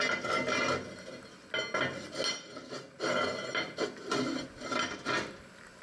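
Lid of an enamelled cast-iron Dutch oven being worked onto the pot, scraping and clanking against its rim in several bouts, with one sharp knock about two and a half seconds in.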